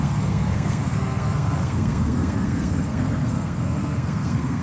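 Steady low rumble of outdoor background noise, with a thin high whine above it and a couple of faint short chirps near the end.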